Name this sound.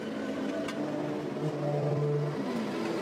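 hammer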